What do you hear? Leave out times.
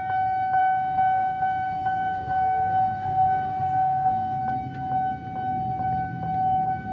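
Railway level crossing warning alarm sounding with barriers down.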